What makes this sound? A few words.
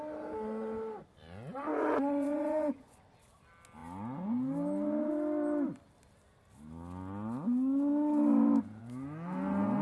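cow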